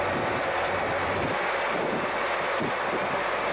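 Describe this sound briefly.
Self-propelled sugar beet harvester at work, heard as a steady diesel engine drone mixed with the running of its lifting and cleaning gear.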